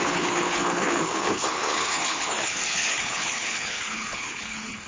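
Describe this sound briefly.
Electric demolition hammer with a pointed chisel bit chipping into a concrete wall.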